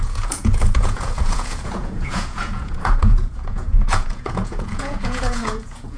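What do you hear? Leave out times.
Hockey card packs being torn open and handled: wrappers crinkling and tearing, with irregular clicks and taps of cards being sorted.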